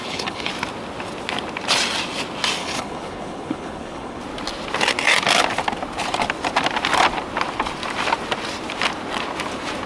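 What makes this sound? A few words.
plastic bag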